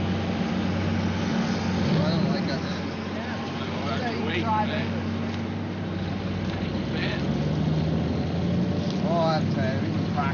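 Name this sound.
engine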